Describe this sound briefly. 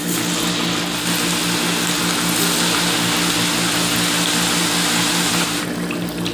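Hot oil sizzling in a pan as murukku deep-fry, over a steady low hum.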